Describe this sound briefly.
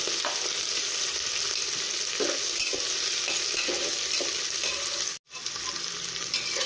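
Sliced onions and green chillies sizzling in hot mustard oil in an aluminium pressure cooker, with a metal spatula scraping and clicking against the pot as they are stirred.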